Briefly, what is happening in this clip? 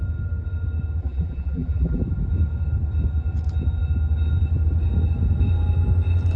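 Diesel train passing.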